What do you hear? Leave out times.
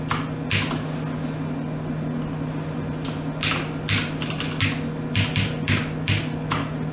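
Computer keyboard keys clicking as a password is typed.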